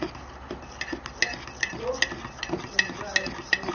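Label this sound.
stirring utensil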